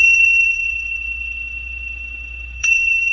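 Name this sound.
bell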